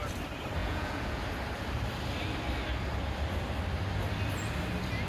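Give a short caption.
Outdoor city ambience: a steady low rumble of wind on the microphone and distant traffic, with faint voices of people nearby.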